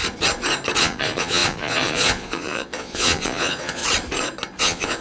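Hand file scraping back and forth inside the eye of a forged 5160 steel pulaski axe head held in a vise, in repeated short strokes. It is cleaning the lumps and bumps out of the eye after forging.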